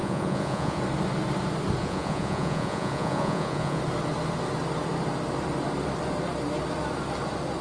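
Steady low hum of an engine running, over a haze of road traffic noise as a car comes down the road past the roadside.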